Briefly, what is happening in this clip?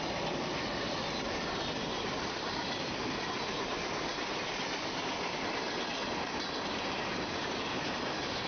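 CN freight train passing close by.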